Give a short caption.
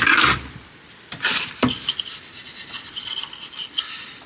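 Fingertips rubbing and pressing along a freshly glued paper flap to smooth it down from the inside of a paper box: faint, scratchy, uneven rubbing of paper.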